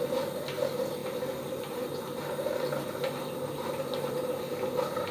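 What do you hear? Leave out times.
A three-bladed cartridge razor rasping in short, irregular strokes through a month's growth of hair on a gel-lathered scalp, over a steady rushing hiss.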